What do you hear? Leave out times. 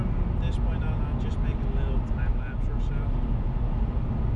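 Steady engine and tyre drone inside the cabin of a 2004 Seat Ibiza 1.8 20V turbo cruising on an open road, with faint voices over it.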